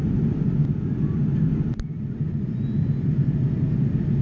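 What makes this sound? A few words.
airliner cabin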